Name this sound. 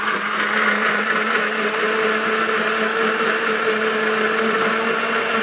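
blender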